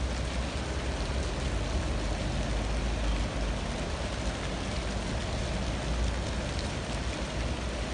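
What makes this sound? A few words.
ambient noise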